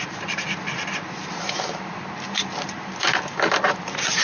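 Felt-tip marker scratching across paper in quick short strokes as words are written, then a single sharp click and rustling as the paper sheet is handled.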